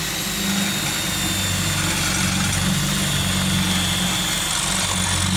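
Makita 18 V cordless drill boring a hole through iron sheet plate, running steadily under load with a thin high whine over its motor hum.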